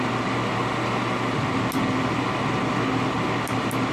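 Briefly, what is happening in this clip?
Hot air rework station blowing steadily through its nozzle onto a metal shield frame to melt the solder beneath it. The blower's fan gives a steady hum.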